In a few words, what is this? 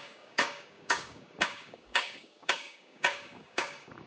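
hammer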